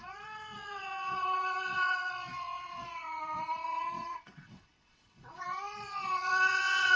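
A cat yowling: two long, drawn-out wails of several seconds each, holding a nearly steady pitch. The second one starts about five seconds in and is louder.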